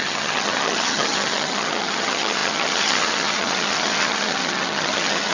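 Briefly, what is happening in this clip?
Motorboat running at speed: a steady engine drone under heavy wind buffeting on the microphone and the rush of water from the hull and wake.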